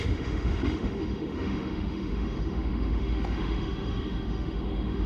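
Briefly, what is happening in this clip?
Diesel multiple unit train, a Class 150 Sprinter, pulling away and receding.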